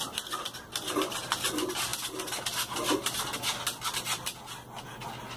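Moluccan cockatoo walking on a plastic folding tabletop, its claws clicking and scratching with each step, with a few short low sounds between about a half and three seconds in.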